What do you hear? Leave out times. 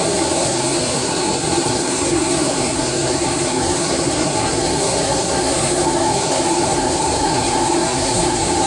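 Boom truck's engine running steadily at idle, an even low throb under a constant hum.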